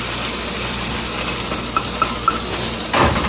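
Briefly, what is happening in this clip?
Metal utensil stirring and scraping in a frying pan over a steady sizzle of frying food.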